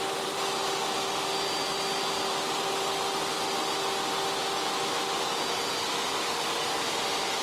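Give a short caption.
DeWalt 7492 table saw's 2 kW motor spinning a sanding disc, with a dust extractor running, as a wood piece is ground against the disc: a steady whirring hum.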